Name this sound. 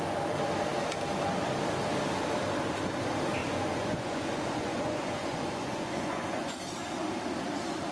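scissors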